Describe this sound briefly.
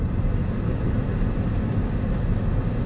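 Car driving slowly with a steady low engine and road rumble picked up by a camera mounted outside the car.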